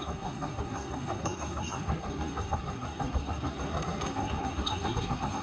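Ride on a 7.25-inch gauge miniature railway train: a steady low rumble of the wheels rolling on the track, with a rapid, even ticking running through it.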